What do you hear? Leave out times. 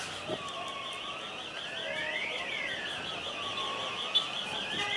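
Emergency vehicle sirens.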